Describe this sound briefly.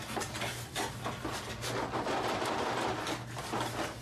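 Cardboard packaging being handled: long white cardboard pieces sliding and scraping out of a shipping carton, with rustling and light knocks throughout. A steady low hum runs underneath.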